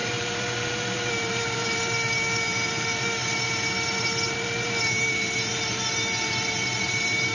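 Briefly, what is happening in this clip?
High-speed rotary tool with a grinding stone running at a steady whine while it grinds the shank of a bolt spinning in a lathe chuck down to a straight pin.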